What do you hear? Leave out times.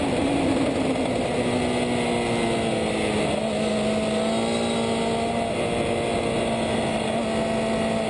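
Sport motorcycle's engine at racing speed, heard close from a camera mounted low on the bike. The pitch falls as the rider slows into a corner, holds low and steady through the long bend.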